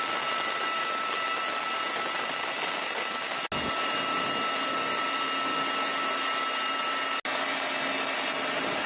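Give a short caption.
Steady aircraft engine noise heard from on board the aircraft: a constant rushing noise with several steady high whining tones, briefly broken where the footage is cut.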